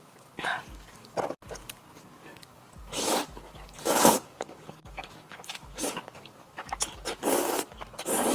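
A person slurping up mouthfuls of sauced Nanchang mixed rice noodles in several long, loud slurps, the loudest about three and a half seconds in. There are softer mouth clicks and chewing in between.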